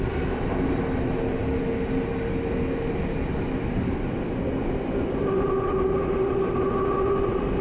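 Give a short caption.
Tokyo Metro Tozai Line subway train running between stations, heard from inside the car: the steady rumble of wheels on rail with the tone of its permanent-magnet synchronous traction motors.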